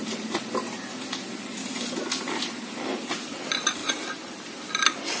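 Metal spoon clinking and scraping in a glass bowl of coffee face pack, with faint scattered clicks and a few brief ringing clinks about four and five seconds in.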